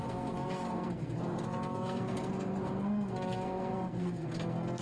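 Rally car engine heard from inside the cabin, pulling hard at high revs. The revs dip briefly about a second in and again near four seconds in, as at gear changes.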